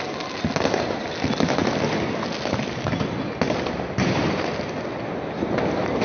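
Fireworks rockets and firecrackers going off all around: a continuous crackling barrage of bangs, with sharper, louder bangs about half a second in and twice near three and a half seconds in.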